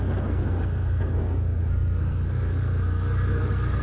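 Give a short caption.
Can-Am Outlander 1000 quad's V-twin engine running steadily under way, with wind noise on the helmet microphone.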